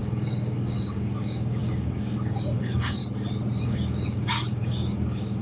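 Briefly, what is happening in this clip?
Crickets chirring steadily at a high pitch.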